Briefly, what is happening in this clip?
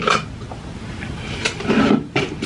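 Table-handling and eating sounds.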